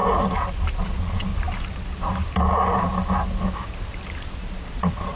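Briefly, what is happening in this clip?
Kayak paddle strokes.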